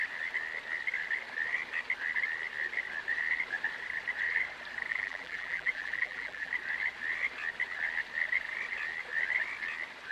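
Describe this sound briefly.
A dense chorus of frogs calling, many overlapping trills at one high pitch.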